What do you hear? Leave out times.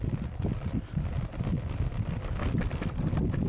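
Mountain bike rolling fast over a rough dirt trail, recorded on the move: a steady rumble of wind on the microphone with crackling, rattling tyre and frame noise from the bumpy ground.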